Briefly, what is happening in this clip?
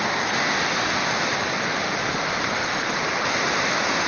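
Steady rushing roar of the water at Niagara Falls, a constant even hiss with no rise or fall.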